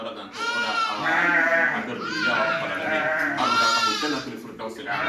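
A man's voice chanting in three phrases, with long, wavering held notes.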